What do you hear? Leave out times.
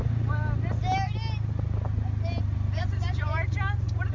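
Side-by-side utility vehicle's engine running with a steady low drone as it drives along a dirt road, heard from inside the open cab.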